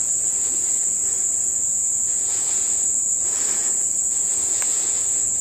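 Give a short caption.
Steady, high-pitched insect chorus in leafy woods, with faint rustles and a low hum underneath.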